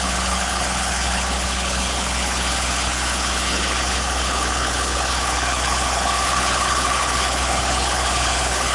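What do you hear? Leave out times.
Kubota compact tractor's diesel engine running steadily under load while the tractor works a dirt trail with its front loader and rear box scraper.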